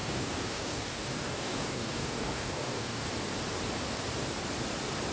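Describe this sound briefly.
Large waterfall in spate, heavy muddy floodwater pouring over the falls, making a steady, unbroken rushing sound.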